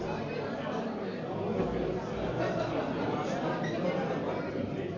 mainz, mombacher straße: portugiesisches vereinsheim u.d.p. - the city, the country & me: portuguese restaurant
portuguese restaurant of sports club U.D.P. (uniao desportiva portuguesa de mainz 1969), nice ambience and great food
the city, the country & me: october 16, 2010